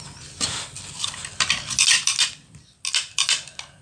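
Hard plastic toy pieces clacking and knocking together: a quick run of sharp clacks about two seconds in, then two more near the end.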